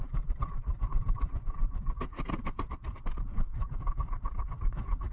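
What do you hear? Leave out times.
Footsteps and knocks of a body-worn camera being carried on foot, over a heavy low rumble on the microphone, with a steady high-pitched hum throughout.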